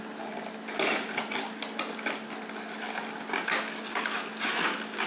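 Handling of skincare product packaging: irregular rustles and light clicks as a boxed set is opened, with a sharper knock about a second in and another about three and a half seconds in.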